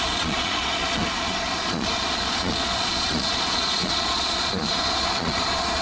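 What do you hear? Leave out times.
BR Standard Class 7 'Britannia' steam locomotive 70013 Oliver Cromwell starting a goods train: a steady hiss of steam under sharp exhaust beats that quicken as it gathers speed.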